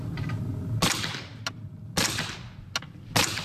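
Three suppressed shots from a V-AR 9mm locked-breech semi-automatic rifle firing subsonic ammunition, a little over a second apart, each with a short ringing tail.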